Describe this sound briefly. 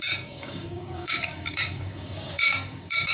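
Glass bowls clinking as chopped vegetables are tipped from one into the other: a string of about eight sharp, irregular clinks, some ringing briefly.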